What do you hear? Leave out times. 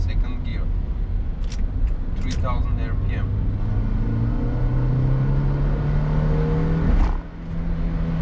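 Renault Clio 1.6 8V four-cylinder petrol engine heard from inside the cabin while driving.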